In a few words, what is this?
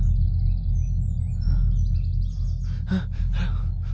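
rumble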